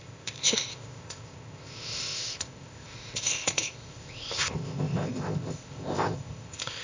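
Small screws and frame standoffs being handled and driven into a carbon-fibre quadcopter frame with a hex driver: a few light metallic clinks, some with a short ring, and a brief scrape.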